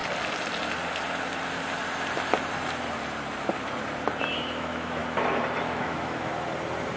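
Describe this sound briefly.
JCB Loadall 541-70 telehandler's diesel engine running under load as the machine drives and works its boom.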